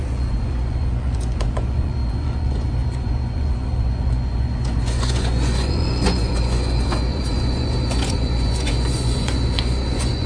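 Epson Stylus Pro 4900 wide-format inkjet printer running a nozzle check: a steady low hum with a faint high whine. About four and a half seconds in, it is joined by a higher mechanical whine and light paper-handling rustle and clicks that carry on to the end.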